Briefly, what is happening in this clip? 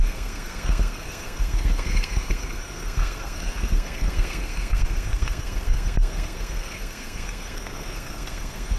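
Kayak paddling: double-bladed paddle strokes splashing and dripping in the water, with irregular low thumps and clicks from the paddle and the plastic kayak hull.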